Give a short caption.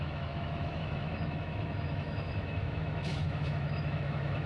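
LDH1360 diesel-hydraulic locomotive's engine running and growing louder as it comes close.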